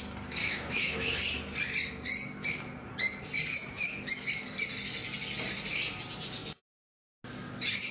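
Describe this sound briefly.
A flock of caged lovebirds chattering: many rapid, overlapping high chirps and squawks.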